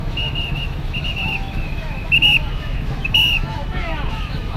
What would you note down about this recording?
Firecrackers and fireworks sound, whistle, Matsu Pilgrimage Procession